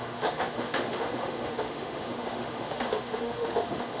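A few faint, scattered clicks and ticks over a quiet background.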